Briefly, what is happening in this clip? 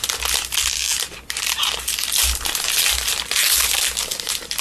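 Foil wrapper of an Upper Deck hockey card pack being opened and crumpled in the hands.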